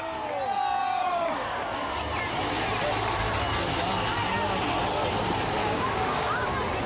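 Spectators shouting and cheering, with the steady low running of racing school bus engines underneath.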